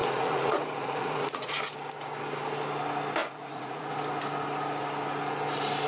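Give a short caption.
Clicks and clatter as the preheated basket of a Bella 3.2-quart air fryer is pulled out and handled, over the steady hum of the running fryer.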